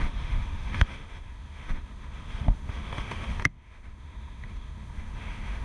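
Low, uneven wind rumble on the camera microphone, with a few sharp clicks from the baitcasting reel being handled. The loudest click comes a little past halfway, and the rumble briefly drops right after it.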